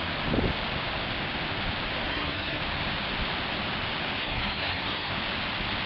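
Pacific surf breaking over a rocky shoreline, a steady rush of noise, with a brief low thump less than half a second in.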